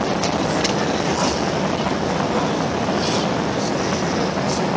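Steady jet engine and rolling noise heard inside an airliner's cabin as the plane moves along the runway, with a few brief high clicks over it.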